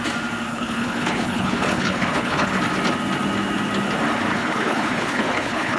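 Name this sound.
surface grinder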